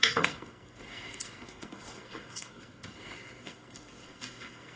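Light clicks and taps of a screwdriver being handled and put down on a hard worktop: two sharper clicks just after the start, then a few softer scattered taps.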